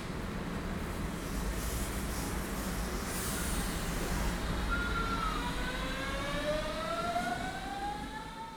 S-Bahnhof Sonnenallee, Neukölln, Berlin - station ambience
ambience at S-Bahn station Sonnenallee, Sunday afternoon
(Sony PCM D50, DPA4060)
Deutschland, European Union, 26 May